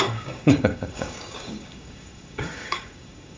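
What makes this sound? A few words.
tableware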